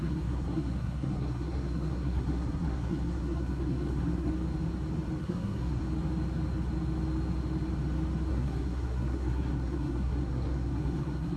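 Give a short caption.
Boeing 757-200 jet engines and airflow heard inside the cabin during the climb after takeoff: a loud, steady drone with a deep rumble and a constant hum.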